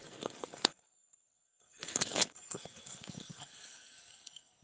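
Rustling and handling noise with scattered clicks as the camera is moved about against tent fabric and bedding. It drops out briefly about a second in, then returns and fades to a soft hiss.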